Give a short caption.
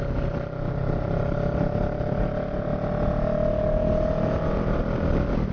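Honda Rebel 500's parallel-twin engine accelerating through the gears.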